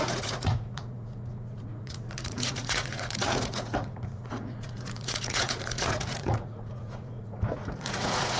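Plastic-foil trading card pack wrappers crinkling and tearing as hobby-box hockey card packs are ripped open and handled, in several short bursts of crackling. A denser, steadier rustle starts about seven and a half seconds in.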